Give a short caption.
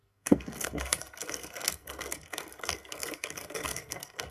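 A metal spoon stirring an iced coffee in a tall glass, ice cubes clinking and rattling rapidly against the glass.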